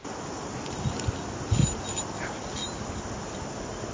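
Outdoor bush ambience with a steady high-pitched insect drone, and a few soft low thumps between one and two seconds in.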